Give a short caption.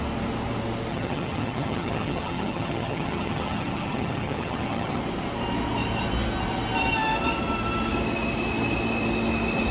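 R160B subway train moving along the tracks.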